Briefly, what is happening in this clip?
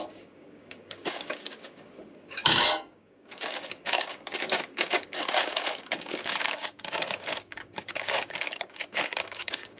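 A metal spoon scraping and clinking as crumbly goat cheese curds are scooped from a stainless steel pan and packed into a parchment-lined cheese mold.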